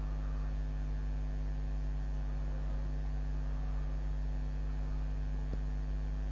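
Steady electrical mains hum on the recording microphone, with one faint click a little under five and a half seconds in.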